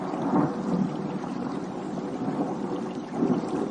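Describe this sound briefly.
Thunder rumbling.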